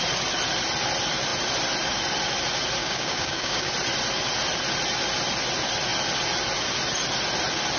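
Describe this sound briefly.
CNC milling machine drilling into threaded metal parts with a twist drill: a steady spindle whine under a constant hiss of the air-mist coolant spray.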